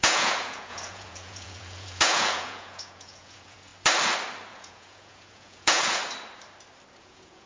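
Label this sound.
pistol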